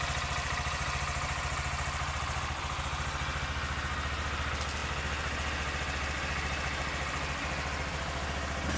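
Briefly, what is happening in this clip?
Honda MSX125's small air-cooled single-cylinder four-stroke engine idling steadily.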